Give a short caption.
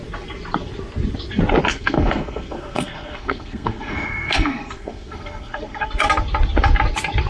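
Sheep bleating a few times, with scattered knocks and clatters between the calls.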